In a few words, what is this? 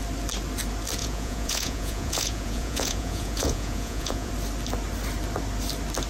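phone back panel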